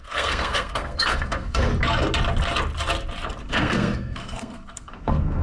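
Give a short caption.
Rustling, fumbling and scattered knocks and clicks as a door is opened to step outside.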